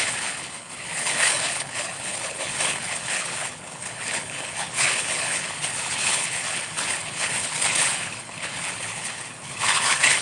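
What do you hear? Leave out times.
Clear plastic gloves crinkling and rustling as hands rub seasoning into a raw whole chicken.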